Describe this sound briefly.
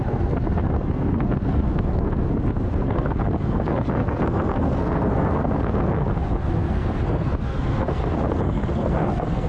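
Steady rushing wind buffeting a bike-mounted camera's microphone as a road bike is ridden fast, at about 25 mph.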